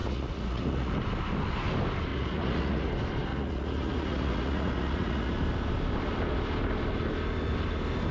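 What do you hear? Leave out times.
Motorcycle engine running steadily on the move, with wind and road noise over it.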